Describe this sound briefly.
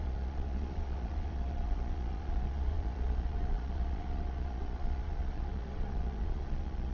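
Single-engine light aircraft's piston engine and propeller droning steadily, heard inside the cabin.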